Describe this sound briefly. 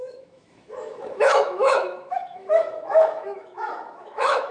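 Dogs barking in a shelter kennel room.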